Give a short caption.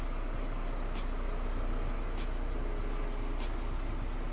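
Lorry engine idling steadily.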